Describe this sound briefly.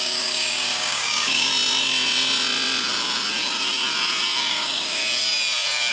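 Table saw ripping pine blocks: a steady motor hum under the rasp of the blade cutting through the wood.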